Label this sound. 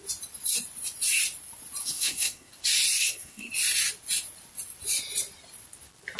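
cloth rubbing wood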